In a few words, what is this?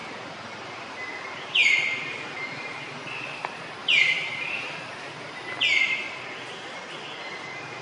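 bird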